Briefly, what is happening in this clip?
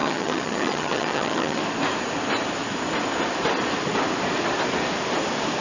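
A train pulling out of the station, its wheels clicking over rail joints amid a steady rumbling noise.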